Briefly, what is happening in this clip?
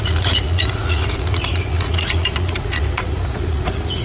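Small birds chirping in quick repeated notes, with a few sharp clicks from plastic hose fittings being handled and a steady low hum underneath.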